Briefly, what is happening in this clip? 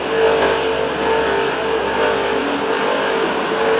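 Car engines running as cars drive along a race circuit's pit lane.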